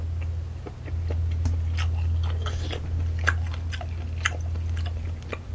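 A person chewing and eating close to the microphone, with scattered small mouth and utensil clicks, over a steady low hum.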